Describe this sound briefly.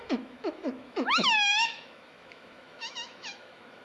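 Indian ringneck parakeet calling and chattering: a string of short chirps with several loud drawn-out calls that fall in pitch, bunched in three bouts, the last a cluster of calls. A few sharp clicks come in between.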